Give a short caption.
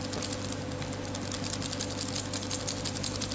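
A bristle basting brush dabbing and scrubbing paprika into a raw turkey breast roast in its string netting, in a metal bowl.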